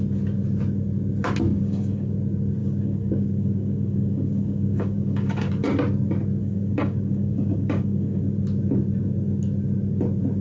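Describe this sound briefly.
Scattered knocks and clicks as a sealed canister is handled and its stuck cap worked at, over a steady low hum.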